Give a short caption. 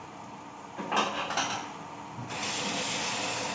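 Pots, dishes or utensils clattering several times.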